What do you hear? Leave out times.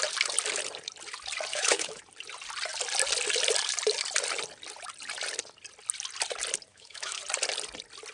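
Something being soaked in water.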